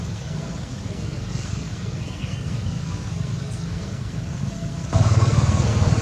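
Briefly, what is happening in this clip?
Steady low outdoor background rumble with no distinct events.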